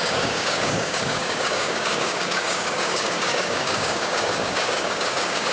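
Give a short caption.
Diesel-hauled passenger train running along the tracks: a steady engine drone, with the wheels clattering rhythmically over rail joints and points.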